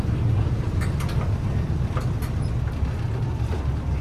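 River tourist boat's engine running, a steady low rumble heard on board.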